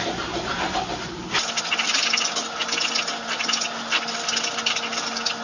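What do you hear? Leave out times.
Scrambled eggs faintly sizzling and crackling in a frying pan as they are stirred.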